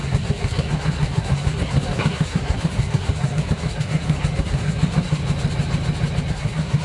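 Heavy diesel truck engine idling steadily with an even, regular pulse. It cuts off abruptly near the end.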